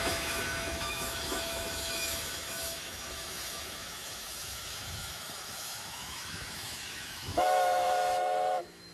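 Narrow-gauge steam locomotive working, with a loud steady hiss of steam. Near the end comes a single whistle blast of about a second, several tones sounding together, after which the sound drops away suddenly.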